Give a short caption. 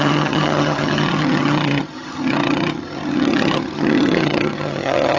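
Small battery-powered reciprocating saw, newly converted to run on an 18-volt Makita battery, cutting through a wooden board on its first test: the motor runs steadily with the blade rasping in the wood.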